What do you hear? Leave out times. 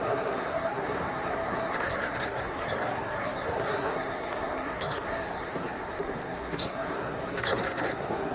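Kamome limited express electric train running past at a distance.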